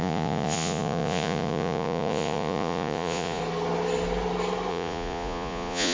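A heavy box truck's diesel engine running steadily as it climbs a steep wet bend, with several short air hisses. Near the end a loud burst of air brake hiss.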